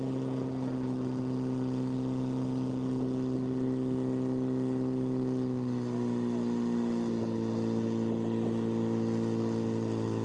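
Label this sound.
fire pump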